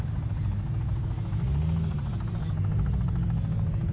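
Helicopter flying low overhead: a steady, rapid rotor chop over a deep engine drone.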